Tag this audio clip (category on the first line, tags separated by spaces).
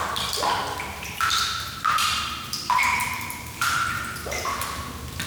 Soundscapes > Indoors
cave cavern drip dripping drops storeroom vault water